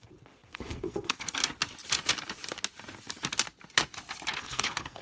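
Tissue paper in a cardboard box rustling and crinkling under the hands, with quick irregular crackles and clicks as the sticker sealing it is peeled off. It starts about a second in.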